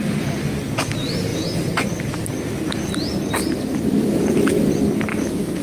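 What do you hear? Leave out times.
Outdoor ambience.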